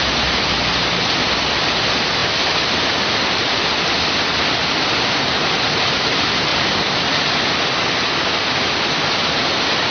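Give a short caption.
Heavy rain falling steadily onto a wet concrete courtyard, an even, unbroken hiss of rain.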